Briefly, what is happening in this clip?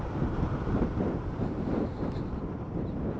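Wind rushing over the camera and motorcycle engine and road noise while riding along at speed.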